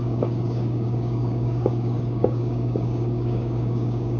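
Marker writing on a small handheld board: a few faint taps and strokes, over a steady low hum.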